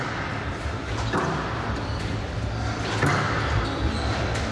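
Squash ball knocks: racket strikes and the ball hitting the court walls, a few sharp hits spaced a second or more apart, echoing in a large hall over a steady low hum.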